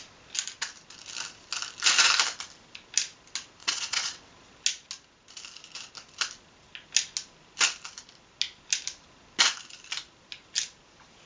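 Irregular sharp clicks and clacks of hard balls being pushed one by one into an Umarex HDP50 pistol's magazine, with a longer rustling scrape about one and a half seconds in.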